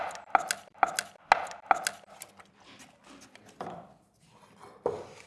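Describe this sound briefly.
Wooden spoon beating sugar and raw eggs into thick cooked tapioca in a copper saucepan. The spoon knocks and scrapes against the pan.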